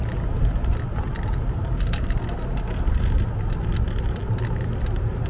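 Electric scooter riding along, a steady low rumble from its wheels with irregular rattling clicks.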